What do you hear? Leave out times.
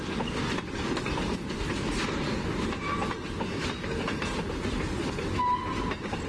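Empty covered freight wagons rolling past, their wheels clattering steadily over the rail joints in a dense, continuous clicking.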